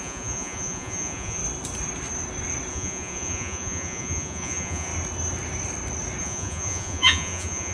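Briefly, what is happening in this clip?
Night insects, crickets or similar, trilling steadily in a continuous high tone, over a low steady rumble.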